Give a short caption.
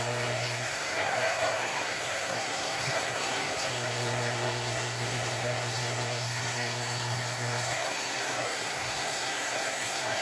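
Corded stick vacuum cleaner running steadily as it is pushed over a shag rug: an even rushing of suction with a steady motor whine.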